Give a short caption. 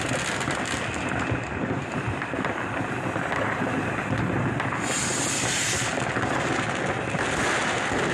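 Dense, unbroken crackle and banging of many New Year's Eve fireworks and firecrackers going off at once, with rockets bursting.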